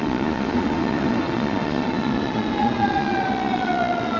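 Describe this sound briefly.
Berlin S-Bahn class 482 electric train pulling into the platform, growing louder as it approaches.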